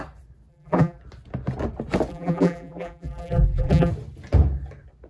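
Rummaging and handling noises of clicks and rustles, then two dull thuds about three and a half and four and a half seconds in as a small ink bottle is set down on a wooden desk.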